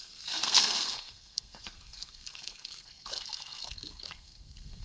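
A short splash of water about half a second in, followed by a few faint clicks and a low rumble.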